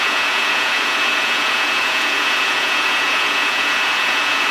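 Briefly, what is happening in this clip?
Metal lathe running under a steady internal boring cut, a carbide-insert boring bar taking a 0.075 in (1.9 mm) cut inside a tube. The sound is an even hiss with a steady high-pitched whine.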